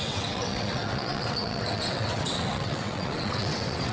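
Basketball being dribbled on a hardwood gym court, with voices of players and spectators in the large, echoing gym.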